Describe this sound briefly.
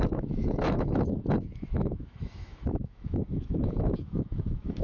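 Wind buffeting a phone's microphone in uneven gusts, mixed with rustling and short knocks from handling the phone.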